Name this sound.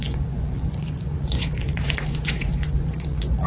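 cat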